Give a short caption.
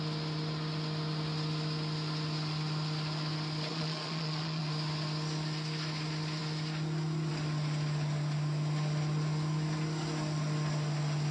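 Vermeer CPX 9000 bale processor, driven by a John Deere 6125R tractor, running steadily as it grinds a cornstalk bale and blows the shredded stalks out for bedding. The sound is a loud, steady machine hum with a rushing hiss of blown material over it.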